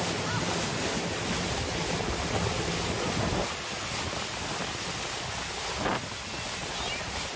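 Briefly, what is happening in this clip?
Wind buffeting the microphone over water.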